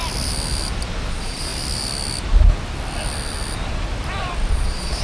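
A frog's distress cry: short, high, wavering screams, one at the start and a fainter one about four and a half seconds in, from a frog seized by a grass snake. Insects buzz in on-off spells throughout, and a low thump sounds about two and a half seconds in.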